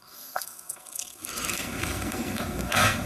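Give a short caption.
Adhesive under a Redmi Note 8's back cover being separated with a thin plastic card: a few faint ticks.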